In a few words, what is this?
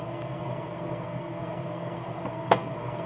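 cordless drill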